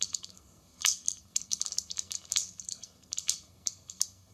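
Hard plastic parts of a Transformers Masterpiece MP-17 Prowl figure clicking and rattling as they are folded and pressed into place by hand. The clicks come in a short, irregular run, with the sharpest about a second in.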